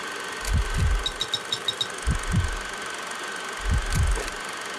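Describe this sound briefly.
Sound-design soundtrack.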